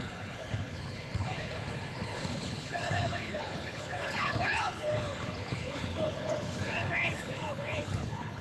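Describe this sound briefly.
Basketball bouncing on a hardwood gym floor during play, with echoing shouts and voices from players and spectators.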